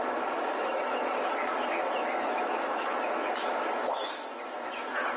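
A golf driver striking the ball off the tee: one sharp crack about four seconds in, over steady background noise.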